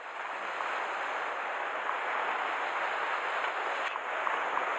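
Sea surf washing and foaming against the rocks below, a steady rushing noise.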